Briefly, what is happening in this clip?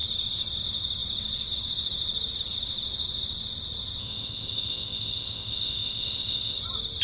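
A steady high insect drone.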